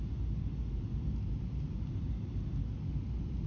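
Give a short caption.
Steady low rumble of an airliner's engines and rushing air heard inside the cabin on final approach, just above the runway before touchdown.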